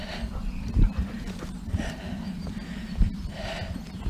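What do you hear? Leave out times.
A person breathing hard, out of breath from climbing a steep path.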